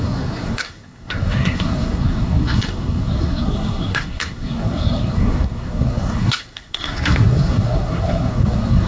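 Training swords and a metal buckler knocking together in a fencing exchange: a few sharp clacks with a short ring, one about half a second in, a quick pair about halfway, and another a little later, over a steady low background rumble. The sound drops out briefly twice.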